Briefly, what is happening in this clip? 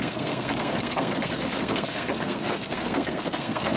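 Heavy wind-driven rain pelting a vehicle, a steady dense hiss with no let-up, over the vehicle's running engine.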